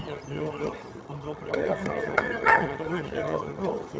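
Indistinct talking voices at an outdoor football ground, with one short, louder call about two-thirds of the way in.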